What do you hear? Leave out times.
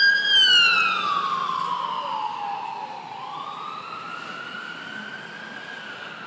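Emergency vehicle siren wailing, slowly sweeping up and down in pitch.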